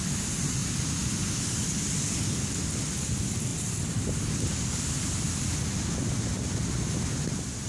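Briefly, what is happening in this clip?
Water pouring over a dam spillway and churning in the whitewater below it: a loud, steady rush.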